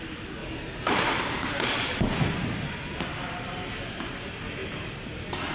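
Tennis ball being struck by rackets and bouncing on an indoor court: a few sharp pops bunched between about a half and two seconds in, the last one the loudest, echoing in the large hall.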